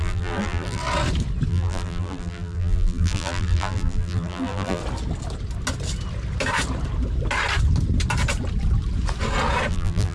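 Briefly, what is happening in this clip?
Low rumble of wind and water around a small fishing boat drifting at sea, with scattered short knocks and clicks of gear handled on deck.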